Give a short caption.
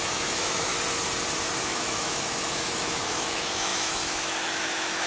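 Small electric pressure washer running steadily with a constant motor hum, its water jet hissing against the aluminium fins of a split air conditioner's evaporator coil as the clogged coil is washed clean.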